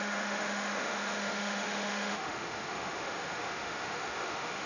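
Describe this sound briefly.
Belt grinder running with a steel knife blank pressed against its abrasive belt, profiling the blade: a steady rushing hiss with faint steady whines.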